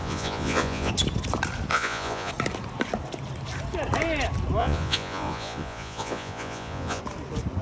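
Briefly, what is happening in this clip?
Pickleball paddles striking a hollow plastic ball, sharp pops at irregular intervals with ball bounces among them, over distant voices.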